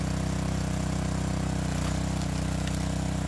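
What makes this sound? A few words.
log splitter engine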